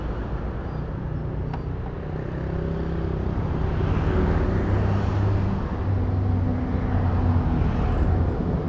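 Road traffic: the engines of passing motor vehicles hum and swell, getting louder about four seconds in.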